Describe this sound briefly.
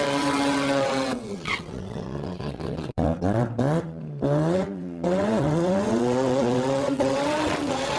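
Drag-race cars doing burnouts: a Toyota Starlet's engine held at high, steady revs while its tyres spin.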